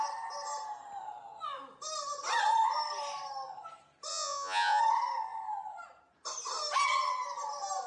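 French bulldog howling: four long howls of about two seconds each, back to back, each sliding down a little in pitch, with the next one starting at the very end.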